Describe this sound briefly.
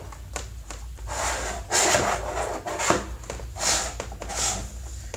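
Plastic LEGO bricks being handled as a roof section is worked onto a built model: small clicks throughout.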